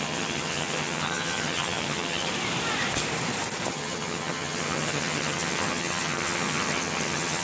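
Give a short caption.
Heavy downpour of rain.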